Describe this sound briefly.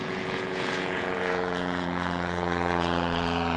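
Jet noise from Blue Angels McDonnell Douglas F/A-18 Hornets flying overhead: a loud, sustained roar.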